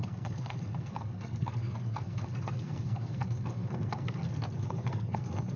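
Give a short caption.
Horses' hooves clip-clopping steadily on a tarmac road as a horse pulls a wagon along at a walk, over a steady low rumble.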